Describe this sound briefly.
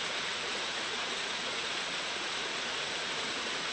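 A small waterfall and its stream: water rushing and trickling over rocks in a steady, even splash.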